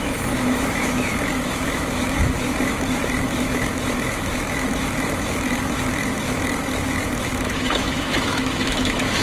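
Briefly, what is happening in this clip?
Steady rolling noise of a road bicycle ridden along pavement, with a constant low hum underneath.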